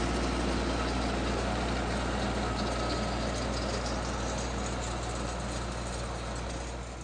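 Blue New Holland compact tractor's engine running steadily, driving a red rear-mounted rotary tiller that churns through the dry, cloddy soil. The sound fades in at the start and eases off near the end.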